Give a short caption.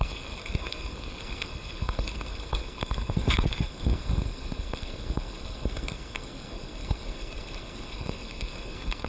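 Bicycle rolling over a rocky dirt trail, heard from a camera riding along.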